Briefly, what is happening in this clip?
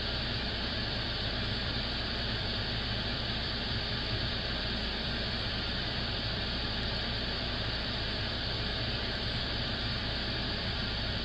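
Steady hiss of receiver static from an SDRplay software-defined radio tuned on the 2-metre amateur band near 144.39 MHz, with no station heard.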